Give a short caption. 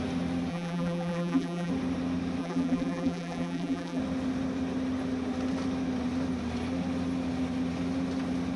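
Tracked demolition excavator's diesel engine and hydraulics running steadily close by.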